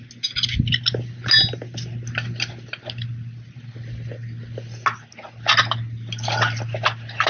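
Small camping gear being handled: leather pouches and cloth rustling and crinkling in short bursts, with one sharp, ringing metal clink about one and a half seconds in from a C-shaped steel fire striker.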